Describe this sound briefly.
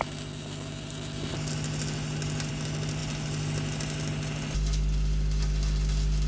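Oxy-fuel cutting torch hissing as it cuts through steel plate, over a steady low hum.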